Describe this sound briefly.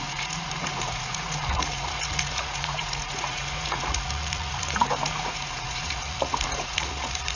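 Underwater ambience picked up by a GoPro in its waterproof housing on hard bottom: scattered crackling clicks over a steady low hum.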